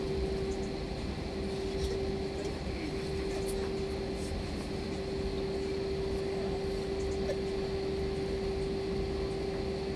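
Cabin noise of an Airbus A321 taxiing: a steady low rumble with a constant hum over it.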